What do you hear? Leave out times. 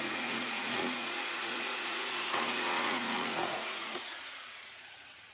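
Corded jigsaw cutting through the plastic lid of an ice chest.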